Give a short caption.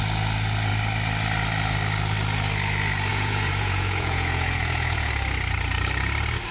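Swaraj tractor's diesel engine running steadily under load as the tractor pushes through shallow water.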